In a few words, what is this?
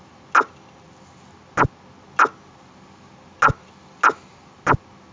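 click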